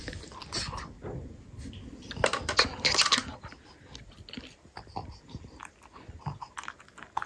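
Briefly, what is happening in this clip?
A pug eating chopped vegetables and meat from a raised bowl: a run of small wet chewing and crunching sounds and bites.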